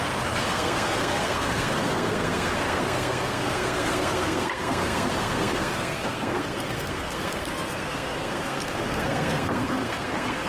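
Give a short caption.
Doosan forklift running as it lifts and carries a heavy hardwood log.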